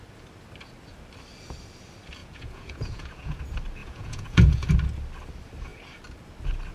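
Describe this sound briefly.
Scattered clicks, light metallic rattles and dull thumps of gear being handled in a small plane's cockpit with the engine shut down.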